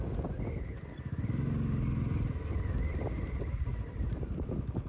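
Motorcycle engine running under way, with a low rumble; the engine note swells louder for about a second near the middle.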